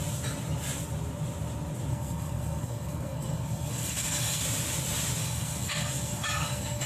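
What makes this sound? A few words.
baking tin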